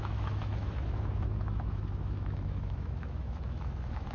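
Dodge Charger Scat Pack's 392 HEMI V8 running at low speed: a deep, steady exhaust rumble with no revving.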